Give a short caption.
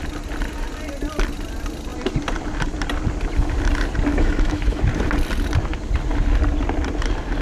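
Mountain bike ridden fast down a dirt singletrack, heard from a camera mounted on the bike: the bike rattles and clatters over roots and rocks, with a steady low hum and rumble underneath.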